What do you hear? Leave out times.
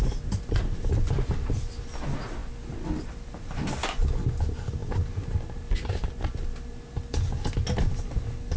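Hands handling computer parts and packaging: irregular small clicks, light knocks and rustling with low thuds, and a faint steady hum underneath.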